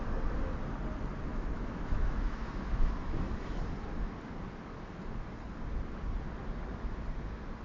berlin: friedelstraße - the city, the country & me: windy night
windy night, small flags of a nearby toyshop fluttering in the wind, someone warming up the motor of his car, taxis, passers by
the city, the country & me: february 1, 2013
Berlin, Germany